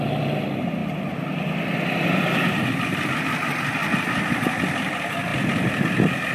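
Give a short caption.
Straight-piped 7.3-litre non-turbo IDI V8 diesel of a 1991 Ford F-350 running steadily.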